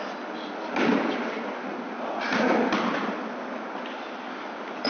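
Several thuds of a basketball bouncing on a hardwood gym floor: one about a second in, a few more around the middle and one just before the end. Short sneaker squeaks come near the end, over a low murmur of players' voices.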